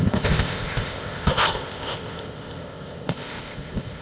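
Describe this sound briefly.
Daytime fireworks display: aerial shells bursting overhead in a continuous, irregular string of sharp bangs with a low rumble between them.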